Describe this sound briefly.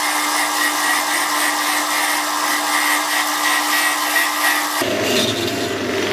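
JET JWL-1443 wood lathe spinning a silverberry goblet while a steel chisel cuts under the captive ring, a steady scraping hiss of steel on wood.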